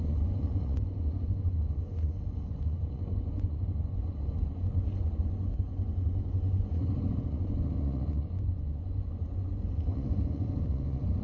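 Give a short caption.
Onboard sound of a Honda NC700 motorcycle's parallel-twin engine running at low, steady speed: a continuous low rumble with little change in revs.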